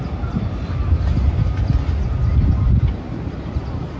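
Footsteps on grass and wind rumbling on a phone's microphone as it is carried along, with irregular soft thumps that are loudest about two and a half to three seconds in.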